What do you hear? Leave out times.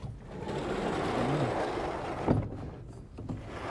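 Vertically sliding chalkboard panels pushed along their tracks.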